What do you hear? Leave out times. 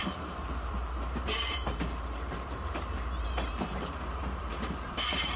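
Passenger train running on the track, heard from an open carriage door: a steady rattle and clatter of wheels over the rails over a low rumble. High-pitched wheel squeals come several times as the train rounds a curve.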